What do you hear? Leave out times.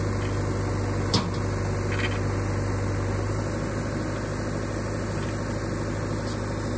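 Diesel engines of a JCB backhoe loader and a tractor idling steadily.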